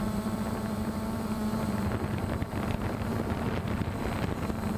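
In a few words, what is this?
drone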